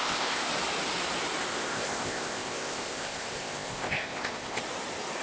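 Water pouring through the outlets of a concrete dam and churning below it: a steady rushing of falling water.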